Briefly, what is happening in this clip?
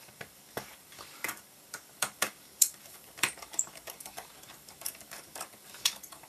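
Small Phillips screwdriver driving screws into a laptop's plastic base panel: light, irregular clicks and taps of the bit and hands on the screws and plastic.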